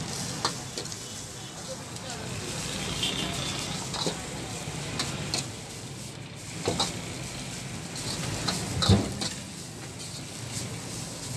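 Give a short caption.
Boiled rice and vegetables sizzling in a hot steel wok with a steady frying hiss, stirred and tossed with a long metal ladle that scrapes and clinks against the wok in scattered sharp knocks.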